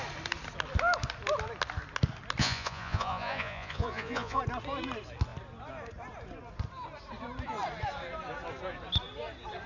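A football being kicked and bouncing on artificial turf in a five-a-side game: short, sharp thuds every second or so. Players shout and call to each other between the kicks.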